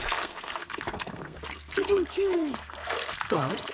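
Hands sloshing and scrubbing toys in a plastic basin of muddy water, with splashing and trickling. Two short wordless vocal sounds come about halfway through and again near the end.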